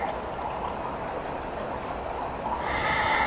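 A woman breathing audibly through the nose while holding a standing balance pose. One breath trails off just after the start, and another comes about two and a half seconds in, lasting about a second.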